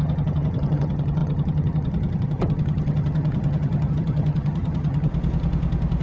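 MG TD's 1.3-litre XPAG four-cylinder engine running steadily at low revs with an even pulse, held at about 1500 RPM and unwilling to rev higher, a fault the owner later suspects is the car running out of fuel. One sharp click about two and a half seconds in.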